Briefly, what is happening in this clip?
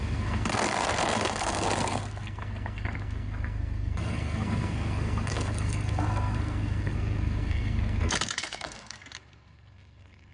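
A car tyre rolling over and crushing objects, with a car's engine running as a steady low rumble underneath.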